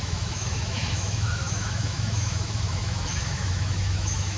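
Outdoor ambience: a steady low rumble with a faint, short, high chirp repeating about six times at uneven intervals.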